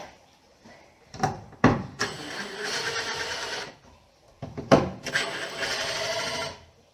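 Cordless power drill running in two bursts of about a second and a half each, working screws in a wooden 2x4 board, with a few sharp knocks of the tool and board before and between the bursts.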